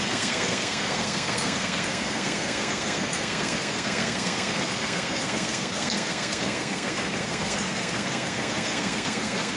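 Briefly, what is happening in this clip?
Steady rain falling on a tin roof, with scattered sharper ticks of single drops.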